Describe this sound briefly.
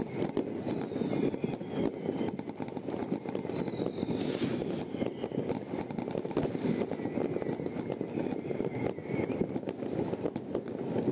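Many fireworks going off at once in a constant barrage of bangs and crackling from rockets and firecrackers.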